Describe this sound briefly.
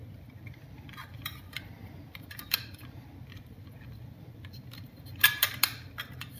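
Electrical wires being handled and pushed into push-in quick-connect connectors at an LED driver's junction box.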